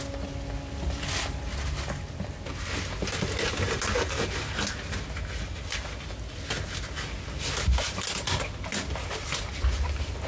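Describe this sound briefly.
Mother cat licking and chewing at a newborn kitten: irregular small clicks and smacks.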